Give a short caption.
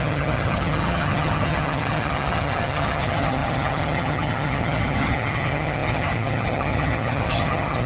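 Diesel truck engines running as trucks drive slowly past.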